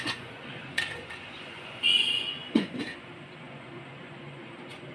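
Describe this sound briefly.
A few sharp knocks and clinks of kitchen utensils against cookware.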